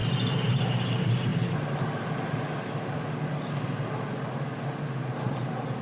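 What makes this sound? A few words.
ambient rumble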